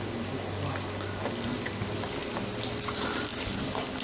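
A litter of young puppies suckling at their mother: a scatter of small wet clicks and smacks, with one sharper click about three seconds in, over a faint steady low hum.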